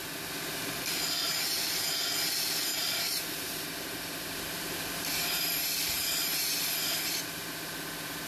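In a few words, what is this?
belt grinder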